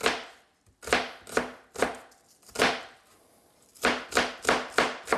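Kitchen knife cutting through a sweet onion onto a cutting board: a series of sharp chops, about three a second, coming in short runs with a brief pause near the start and another around the middle.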